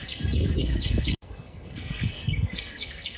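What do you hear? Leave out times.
Small songbirds chirping, with several rapid trills repeating many times and overlapping calls throughout. A few brief low thuds stand out as the loudest moments.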